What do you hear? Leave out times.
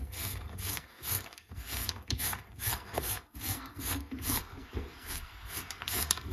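Small plastic hand brush sweeping hay and litter across a textured plastic cage mat into a plastic dustpan.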